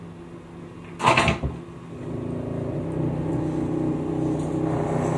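A clunk, then a small appliance motor starts humming steadily and runs on, growing a little louder toward the end.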